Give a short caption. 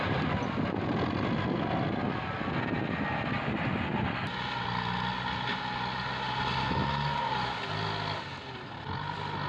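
Kubota tractor's diesel engine working under load, its pitch rising and falling again and again as the front blade pushes over brush and small trees.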